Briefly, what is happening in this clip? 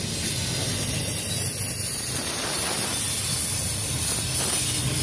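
Double-stack intermodal train's well cars rolling past close by: a steady, loud rumble and hiss of steel wheels on the rails.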